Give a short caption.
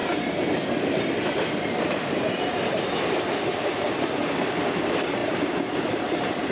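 Freight train of centerbeam flatcars and autorack cars rolling past close by: a steady rumble of steel wheels on the rails, with repeated clicks as the wheels pass over the joints.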